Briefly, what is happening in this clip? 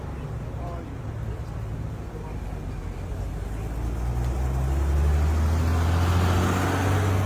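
Road traffic.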